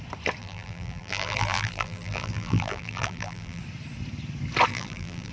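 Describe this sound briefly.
Hands splashing and sloshing in shallow muddy water while groping for fish by hand, in several short splashes over a steady low rumble.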